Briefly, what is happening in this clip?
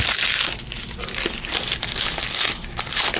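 Foil trading-card pack wrappers crinkling as packs are ripped open and handled by hand, in irregular bursts with short pauses between them.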